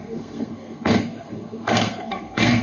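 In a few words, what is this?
rolling pin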